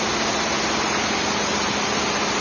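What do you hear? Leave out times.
68-head, six-needle-per-head industrial embroidery machine running, all its needle heads stitching at once in a steady, dense mechanical noise with a faint low hum.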